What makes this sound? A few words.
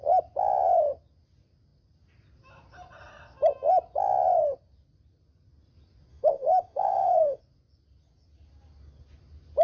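spotted dove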